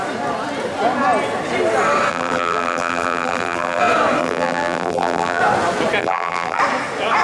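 A dog barking over voices in a large, echoing hall.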